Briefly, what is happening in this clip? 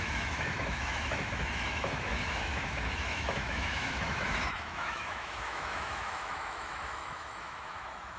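Frecciabianca electric passenger train running through the station without stopping.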